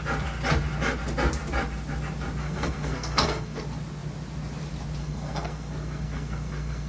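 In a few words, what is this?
dog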